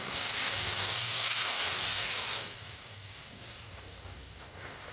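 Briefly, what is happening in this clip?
Dry pelleted pig feed poured from a sack into a metal hopper feeder, a hissing rush in two spells. Later comes a fast, rattling crackle, loudest of all, as pigs eat at the feeder's pan and the feed is stirred by hand.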